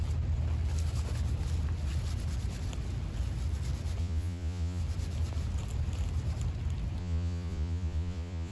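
Dry tulip poplar bark being rubbed and crumpled between the hands to fluff it into tinder: a soft scratchy rustling with a few faint ticks, over a steady low rumble.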